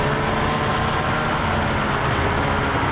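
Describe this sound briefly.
Polaris snowmobile engine running under way.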